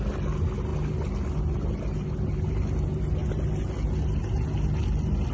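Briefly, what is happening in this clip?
Toyota Land Cruiser 75's engine running steadily as the vehicle wades through deep flood water, with a constant wash of water around it.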